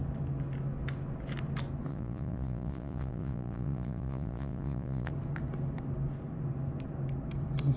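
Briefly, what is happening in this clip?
Scattered light clicks and scrapes of hands and a screwdriver working on the plastic brake fluid reservoir and its cover on a Ski-Doo snowmobile's handlebar, over a steady low hum.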